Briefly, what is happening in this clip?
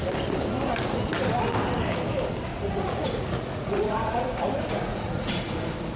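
Hockey play in an echoing indoor rink.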